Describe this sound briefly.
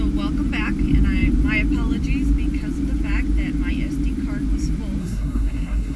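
Car driving at road speed, heard from inside the cabin: a steady low rumble of engine and tyre noise.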